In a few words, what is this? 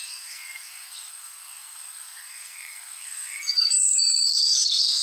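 songbird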